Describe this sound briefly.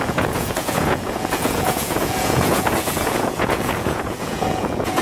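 Freight train behind an EF64 electric locomotive rolling past, its container and tank wagons clattering over the rail joints, with wind buffeting the microphone.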